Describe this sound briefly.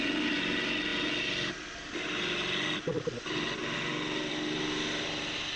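Grizzly half-inch spindle gouge cutting across a resin bottle stopper blank spinning on a wood lathe: a loud, steady cutting hiss over the lathe's hum.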